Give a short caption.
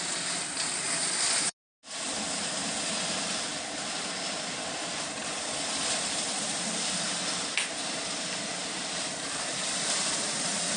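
Homemade drum coffee roaster running.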